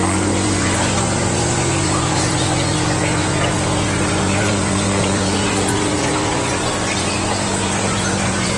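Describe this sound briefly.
Steady hum of aquarium pumps with water bubbling and trickling in the tanks.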